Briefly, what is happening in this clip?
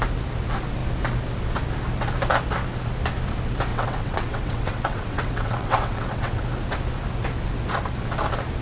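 Irregular plastic clicking and clacking of a Gigaminx puzzle's layers being turned, mixed with soft catches of a juggled ball, over a steady low hum.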